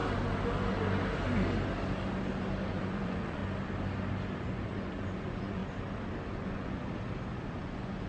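Road traffic: cars driving slowly past, a steady engine hum that gradually fades as a vehicle moves away.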